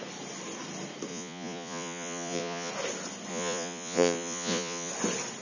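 Metal spoon scraping and clinking against a stainless steel bowl while stirring a dry, crumbly flour mixture into dough, with repeated scraping strokes and a sharper knock a little past the middle.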